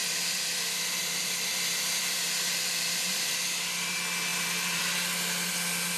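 Electric drill running at one steady speed, turning an oil pump primer to spin the oil pump of a 1978 Chevrolet 454 big-block and prime it with oil.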